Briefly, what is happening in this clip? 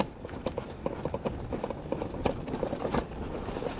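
ONYX RCR electric bike riding over a rocky dirt trail: a steady rumble of wind and tyres.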